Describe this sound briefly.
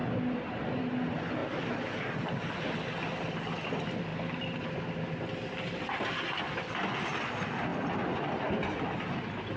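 Sany hydraulic excavator running under load, its engine and hydraulics giving a steady drone with a hum that comes and goes as the arm works. The bucket scrapes and scoops broken rock out of a flooded pit, with several loud clatters of rock.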